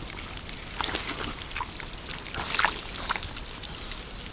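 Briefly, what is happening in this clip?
Wild boar and piglets wallowing and rooting in wet mud: wet squelching and sloshing with a few sharper sloppy slaps now and then.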